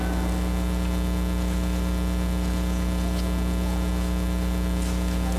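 Loud, steady electrical mains hum, a buzz with a long row of evenly spaced overtones, carried on the sound system's feed without change.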